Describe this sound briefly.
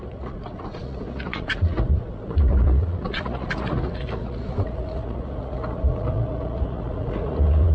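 Off-road vehicle driving over rough trail: a steady low rumble broken by heavy thuds and jolts, with scattered clicks and rattles.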